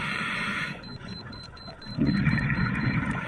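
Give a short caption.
Scuba diver breathing through a regulator underwater.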